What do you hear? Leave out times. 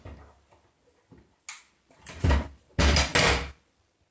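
A dachshund pushing through a pet flap in a door: the flap knocks and swings.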